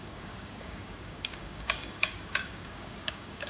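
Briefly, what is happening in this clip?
Light, sharp clicks and taps of a small tool and wire ends against the plastic case and terminals of a solar charge controller as the wires are fitted.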